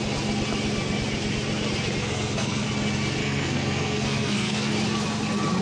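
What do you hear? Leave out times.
A car engine idling with a steady low hum that grows gradually louder.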